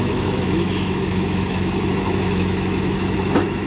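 JCB backhoe loader's diesel engine running steadily under hydraulic load as the backhoe bucket digs into hard, rocky ground. There is one sharp knock about three and a half seconds in.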